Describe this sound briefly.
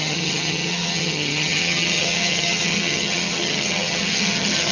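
Super Mod two-wheel-drive pulling truck's engine running at full throttle as it drags the weight-transfer sled, loud and steady with a slightly wavering pitch.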